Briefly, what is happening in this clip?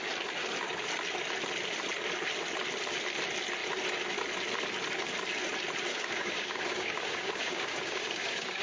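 Steady rush of water running through a small coffee pulper as it pulps ripe coffee cherries.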